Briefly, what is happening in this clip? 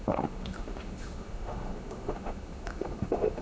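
Close-miked chewing of soft cheese and spinach ravioli in tomato sauce.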